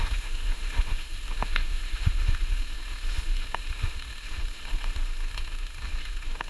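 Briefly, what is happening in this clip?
Mountain bike riding fast down a dirt trail, with wind rumbling on the microphone and tyre noise over the ground. Scattered rattles and knocks come from the bike over bumps.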